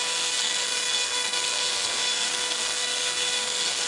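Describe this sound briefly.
Brushless electric motor and propeller of a Funjet flying wing whining steadily over a hiss of rushing air, heard from onboard.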